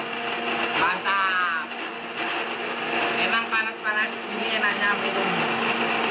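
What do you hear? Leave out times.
Electric countertop blender running steadily as it purees guava into juice.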